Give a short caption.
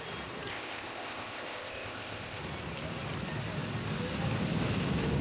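Steady rain falling on leaves and wet ground.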